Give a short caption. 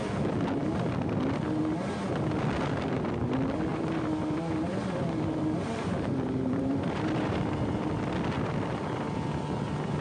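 Mini jet boat's engine running hard and revving up and down.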